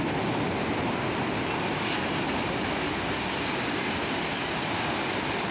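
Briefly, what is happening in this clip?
Surf of a rough sea: large waves breaking and foam washing up the beach in a steady, even rush of water.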